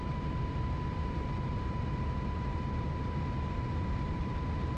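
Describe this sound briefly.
UH-60 Black Hawk helicopter in flight, heard from inside the cabin.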